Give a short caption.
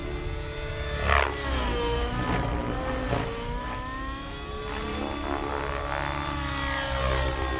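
Radio-controlled model helicopter flying overhead.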